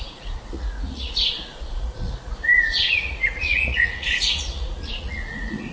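Small birds chirping and singing faintly: a steady run of short, high notes with quick whistled slides up and down.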